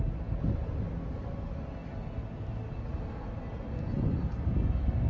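Steady low outdoor rumble with a faint hum above it.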